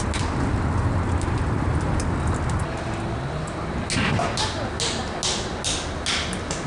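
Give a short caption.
Wood campfire crackling.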